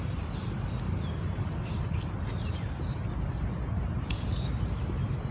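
Small birds chirping often and faintly over a steady low outdoor rumble, with one sharp click about four seconds in.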